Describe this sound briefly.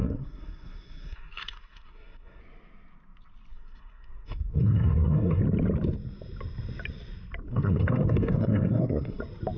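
Scuba diver breathing through a regulator underwater.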